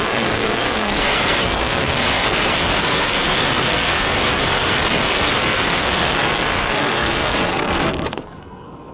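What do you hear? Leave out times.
Loud wind and road rush on a motorcycle-mounted camera at speed.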